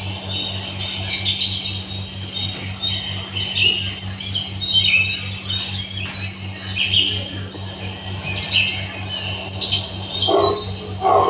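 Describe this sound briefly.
Many small birds chirping and twittering in quick, high calls over a steady low hum.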